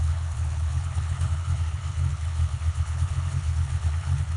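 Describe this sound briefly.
Ford small-block Windsor pushrod V8 idling steadily with its valve covers off and the rocker arms exposed. It cuts in abruptly and holds an even idle.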